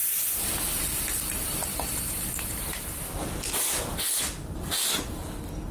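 Air hissing out of a motorcycle's front tyre valve: a hiss at the start, then three short bursts near the end as the valve is pressed, with the tyre being let down before it is pumped back up. A steady low rumble runs underneath.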